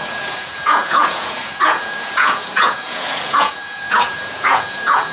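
A puppy barks about ten times in quick, uneven succession at a running cordless stick vacuum, whose steady motor whine sounds underneath.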